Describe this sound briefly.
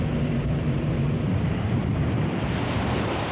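Steady rushing noise of a car driving slowly along an unpaved street.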